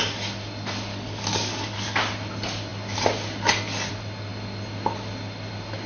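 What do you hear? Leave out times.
Large kitchen knife cutting raw fish into chunks on a round wooden chopping block.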